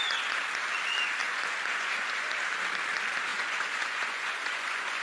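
A large audience applauding steadily, with a few high-pitched calls from the crowd near the start.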